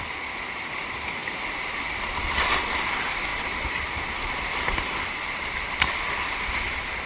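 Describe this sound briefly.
Rushing whitewater of a flooded river running through rapids around a kayak, a steady wash of water noise.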